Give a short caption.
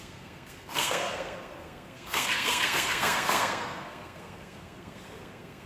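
Airsoft guns firing.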